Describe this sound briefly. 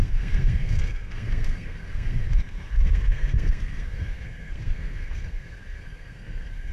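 BMX bike ridden over dirt jumps, heard from a handlebar-mounted camera: tyres rumbling on dirt, wind buffeting the microphone in uneven surges, and several sharp knocks and rattles as the bike lands and jolts.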